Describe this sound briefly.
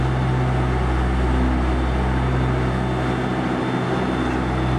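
Asphalt paver's diesel engine running steadily with a constant whine.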